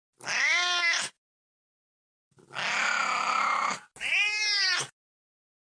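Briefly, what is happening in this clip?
Domestic cat meowing over and over.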